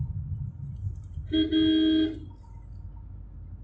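A car horn sounds once, a single steady tone lasting under a second about one and a half seconds in. It is heard from inside a moving car, over the low rumble of the engine and road.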